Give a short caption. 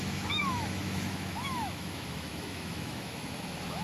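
Kittens meowing.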